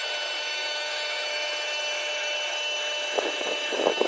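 A small portable water pump runs with a steady whine over the hiss of spray from a hose nozzle wetting down the rocks and ashes of a campfire ring. A few louder splashes come about three and a half seconds in.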